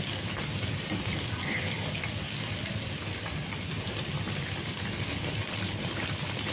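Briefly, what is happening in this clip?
Corn fritters deep-frying in a wok of hot oil: a steady sizzle with fine crackling, broken by a few light clicks of a spatula turning them.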